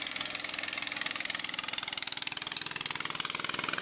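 Small longtail boat engine running steadily with a fast, even putter, the sound dipping slightly midway and building again near the end.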